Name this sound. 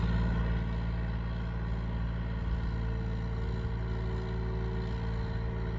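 excavator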